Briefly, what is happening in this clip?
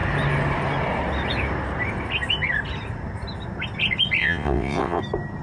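Pet squirrel squeaking in a run of short, high, falling chirps while it is held down by hand.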